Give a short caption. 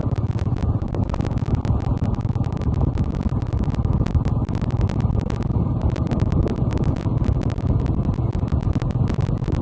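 Motorcycle engine running steadily at road speed, with wind buffeting the microphone.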